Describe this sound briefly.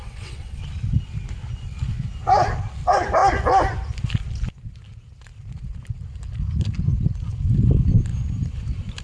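A dog barking.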